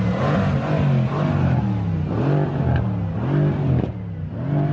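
Mercedes-AMG V8 engine being revved in repeated blips, its pitch rising and falling about six times.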